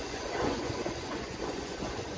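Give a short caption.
Inside a TECO Line streetcar running along its track: the steady rumble of wheels and running gear.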